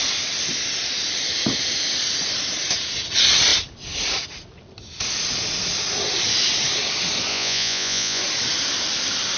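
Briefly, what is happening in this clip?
Gravity-feed paint spray gun hissing as compressed air sprays paint onto a car's sill in long steady passes.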